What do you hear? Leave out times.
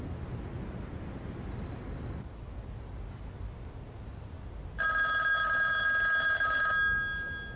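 Old-fashioned telephone bell ringing.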